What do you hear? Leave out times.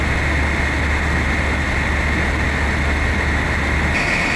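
Topton N9N mini PC's cooling fan running.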